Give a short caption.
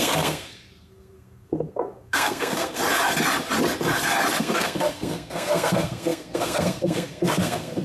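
Hand tools working wooden bulwark planks during fairing: repeated rasping strokes of wood being shaved and rubbed.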